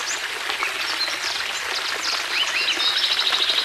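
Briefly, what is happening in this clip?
Shallow water trickling and babbling over pebbles and spilling over the edges of flat stepping stones in a landscaped stream, with many short bird chirps throughout.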